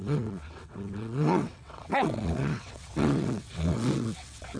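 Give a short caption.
Dogs growling in play during a tug-of-war over a rope toy.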